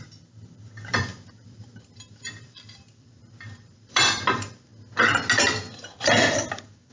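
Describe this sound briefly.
Metal ceiling fan housing and mounting hardware clinking and rattling as it is handled and worked on at the ceiling mount.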